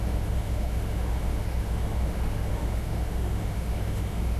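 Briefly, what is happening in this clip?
Steady low hum with a faint hiss, unchanging throughout: the background noise of the recording setup while nobody speaks.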